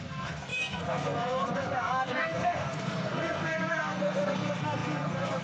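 Several men's voices talking and calling out over one another, over a steady low hum of background noise. A brief high-pitched tone sounds about half a second in.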